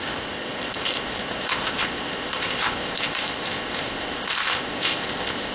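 Small stones and crystals clicking against one another and the tabletop as they are picked up and set down: a scatter of light, sharp clicks, with the loudest, briefly ringing knock about four seconds in.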